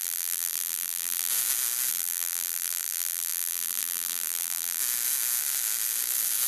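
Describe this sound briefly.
Wire-feed welder's arc sizzling steadily without a break as it lays a bead on square steel tubing.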